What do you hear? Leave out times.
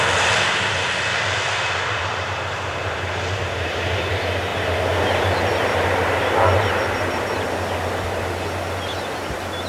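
Air Tractor crop-spraying airplane flying low and away.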